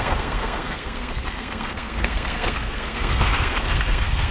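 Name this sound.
mountain bike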